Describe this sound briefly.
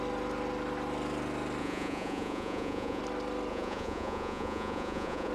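Small engine of a hydraulic log splitter running steadily.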